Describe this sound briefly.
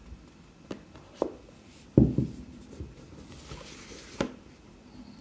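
Card and paper packaging being handled quietly.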